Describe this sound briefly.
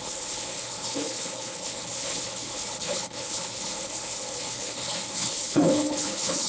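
A few knocks and clatters of kitchen items.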